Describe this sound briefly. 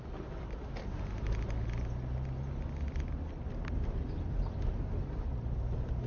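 Car engine pulling away and accelerating, its pitch rising again and again as it works up through the gears. The engine and road noise grow louder as speed builds, heard from inside the car.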